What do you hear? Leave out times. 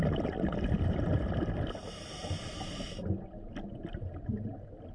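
Scuba diver breathing through a regulator underwater.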